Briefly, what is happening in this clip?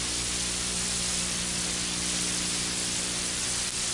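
Steady hiss with a low electrical hum made of several steady tones: the empty audio line of a broadcast recording, with no voice on it.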